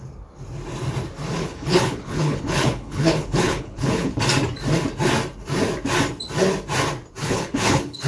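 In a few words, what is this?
hand saw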